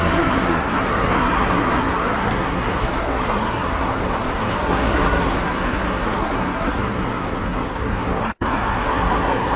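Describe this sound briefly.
Steady city street traffic.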